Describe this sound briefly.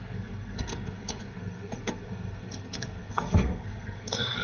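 Computer keyboard keys clicking in short, irregular runs as a word is typed, over a faint, steady low hum.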